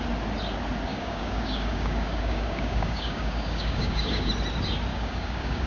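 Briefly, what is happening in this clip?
A pair of EMD-based NGT26CW-3 diesel-electric locomotives with two-stroke engines approaching under power: a low engine rumble that slowly grows louder.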